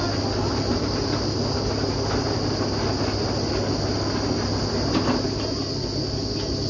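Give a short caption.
Truck-mounted borewell drilling rig running steadily.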